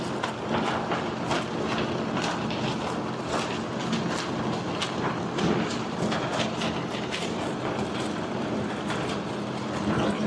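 Nylon fabric of a trekking pole tent flapping and snapping rapidly in blower-driven wind of about 60 mph, heard from inside the tent. The blower's steady hum runs underneath.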